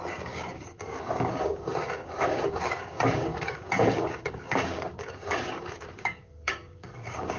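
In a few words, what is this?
ladle and pot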